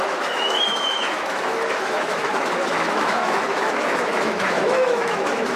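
Applause and scattered shouts from the stands greeting a goal, with a short high whistle about half a second in.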